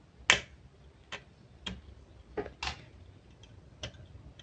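Light metal clicks and taps as a quick-change presser foot clamp is turned by hand onto an industrial sewing machine's presser bar: about eight separate clicks, unevenly spaced, the loudest about half a second in.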